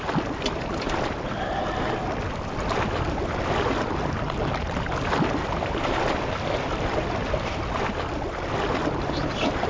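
Water lapping and splashing against the hull of a small wooden boat on choppy sea: a steady wash with many small splashes and knocks.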